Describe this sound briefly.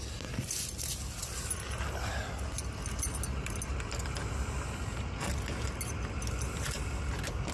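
Keys jangling and sharp clicks as a keypad lockbox on a doorknob is worked: buttons pressed, the key compartment released, the key turned in the knob lock and the door pushed open. A steady low rumble runs underneath.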